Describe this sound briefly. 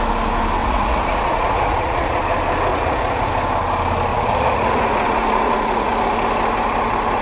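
Boat engine-bay machinery running steadily.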